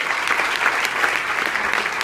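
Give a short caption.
An audience applauding: a long, steady round of dense clapping welcoming an award recipient to the podium.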